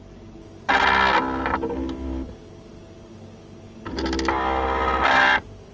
Umeå. Blodcentral department. Incubator
Incubator rotation mechanics.
Umeå Municipality, Sweden, 24 April 2011, 13:51